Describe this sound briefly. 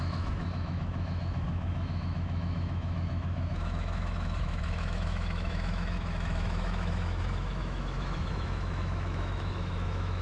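Diesel tractor engine running steadily as it tows a cattle trailer across the yard, with a thin high whine held over the engine note.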